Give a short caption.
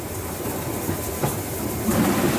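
Metre-gauge Harz steam train running, heard from the coach right behind the locomotive: a steady rumble with wheels clicking over the rail joints.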